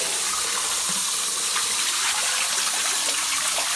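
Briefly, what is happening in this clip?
Tap water running steadily into a plastic bowl of chopped green herbs, with small splashes as the greens are swished and rinsed by hand and water spills over the bowl's rim.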